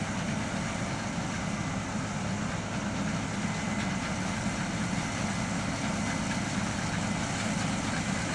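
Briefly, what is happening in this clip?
Combine harvester at work in a grain field, its engine and threshing machinery making a steady heavy drone with a deep hum underneath, joined by the engine of the tractor running alongside.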